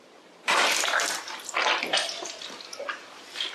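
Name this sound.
water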